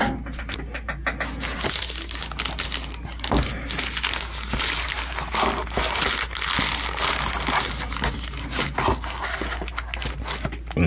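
Paper and plastic packaging crinkling and rustling as a device's wrapping and its molded pulp tray are handled, with scattered small clicks. A sharp knock about three seconds in is the loudest sound, and there are two lighter knocks near the end.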